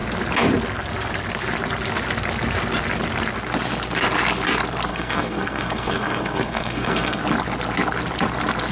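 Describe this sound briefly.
Pork and vegetable broth bubbling at a boil in a pan, a steady simmering hiss.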